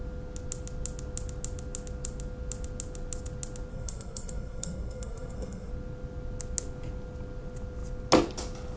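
Quick run of small clicks from the tactile buttons on a vape mod's mainboard, pressed over and over to step a menu setting up, a few more clicks a little later, then two louder handling knocks near the end.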